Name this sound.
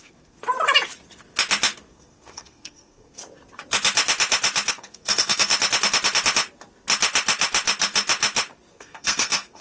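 mallet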